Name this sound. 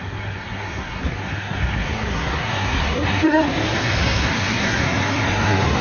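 diesel train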